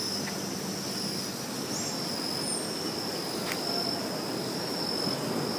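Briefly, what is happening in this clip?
A steady chorus of insects chirring in a fast, even pulse on one high pitch.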